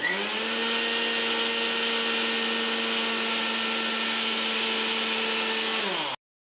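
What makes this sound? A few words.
mixer grinder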